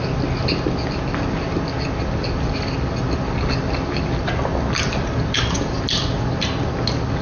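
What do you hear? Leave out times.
A person chewing butter chicken with his mouth close to the microphone: soft chewing.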